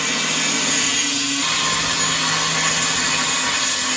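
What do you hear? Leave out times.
Angle grinder with a thin disc cutting into a steel motorcycle frame, trimming off a bracket: a loud, steady hiss of metal being cut over the motor's whine.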